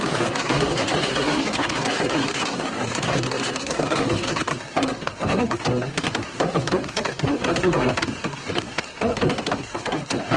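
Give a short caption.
Hailstones falling and striking the ground in a steady patter.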